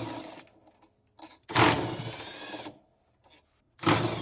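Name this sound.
cordless drill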